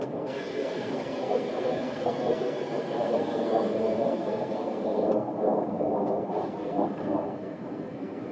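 Steady flight-line noise around a parked F-16: an even rumble with a faint steady whine through the first half, with no distinct events standing out.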